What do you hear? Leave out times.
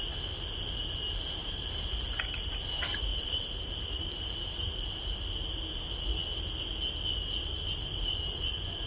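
Insects shrilling in a steady, unbroken high-pitched drone of several layered tones, over a steady low rumble.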